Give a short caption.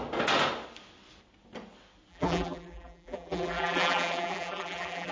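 Welding machines slid along and set down on the steel shelves of a welding cart.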